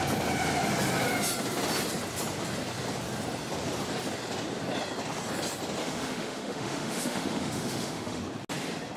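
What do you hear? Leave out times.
CSX freight train approaching and passing.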